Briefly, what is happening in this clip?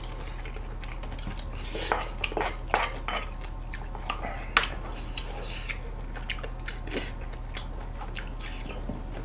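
Eating sounds: chopsticks and a wooden spoon clicking against dishes, with small wet mouth sounds scattered throughout, over a steady low hum.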